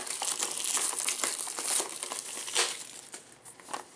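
Plastic shrink-wrap being torn and crumpled off a cardboard trading card box: dense crinkling with many small crackles, easing off near the end.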